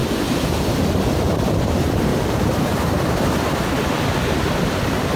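Small waves breaking and washing up onto a sandy beach, with wind buffeting the microphone.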